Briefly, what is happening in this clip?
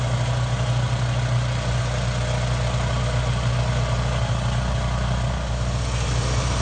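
Steady mechanical drone of a 1/8-scale rotary snowplow running as it clears snow from the rails.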